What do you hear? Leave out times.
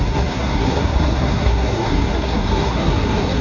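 Cabin noise of a Boeing 757 rolling along the runway after landing: a steady low rumble of the wheels and engines, with a faint steady whine above it.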